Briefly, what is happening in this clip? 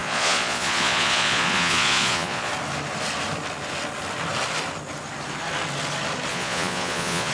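Ground spinner firecracker (chakri) spinning on the ground and spraying sparks, a continuous fizzing hiss that swells and dips a little as it burns.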